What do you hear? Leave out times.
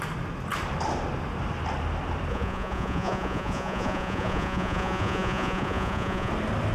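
City street traffic noise.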